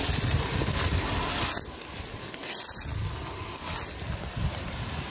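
Footsteps crunching through dry fallen leaves, about one a second, with a low rumble of wind and handling on the microphone; the steps stop about one and a half seconds in, leaving a quieter rustle.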